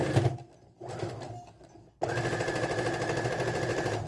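Domestic sewing machine stitching through the folded waistband of knit fabric, with the fast even rattle of the needle strokes. It runs in two short spurts, then sews steadily for about two seconds and stops just before the end.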